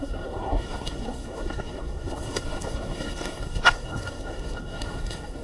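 A flock of chickens clucking, with one louder, sharp call about three and a half seconds in.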